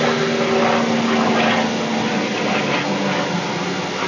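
An aircraft passing overhead: a steady drone with a low hum that slowly fades away.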